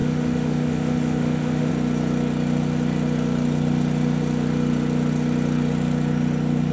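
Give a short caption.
Generator and air compressor running steadily, a constant engine hum with several fixed tones, as they charge the air cannon's pressure system.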